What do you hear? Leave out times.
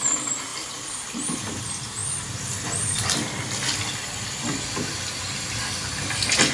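Sound playing back from a Sony CDP-CX355 300-disc CD changer.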